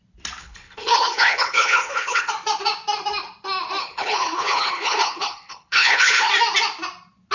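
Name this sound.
baby laughter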